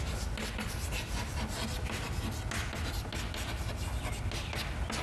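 Chalk writing on a chalkboard: faint, irregular short taps and scratches of the chalk, about three a second, as words are written out.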